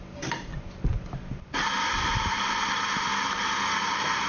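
Electric espresso grinder grinding a dose of coffee beans into a portafilter. It runs for about three seconds, starting about two seconds in and cutting off abruptly, after a few light clicks and knocks.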